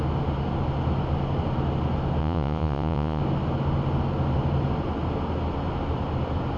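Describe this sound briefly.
Inside a vehicle cab driving at motorway speed: steady engine drone and tyre and road noise.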